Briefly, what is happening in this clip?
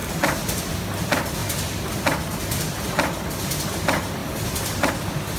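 TZC automatic die-cutting press running.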